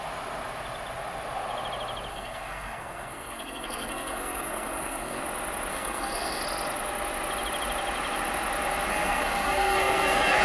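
Freight train hauled by a DB Class 152 electric locomotive approaching on the line, its rolling noise on the rails growing steadily louder.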